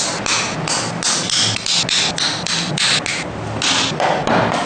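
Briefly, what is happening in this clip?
LEGO bricks and plates being pressed onto studs and handled: a constant stream of small, sharp plastic clicks and taps.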